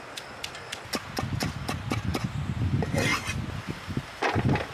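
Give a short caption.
A knife chopping ginger on a wooden log block and a stone pestle pounding garlic in a stone mortar.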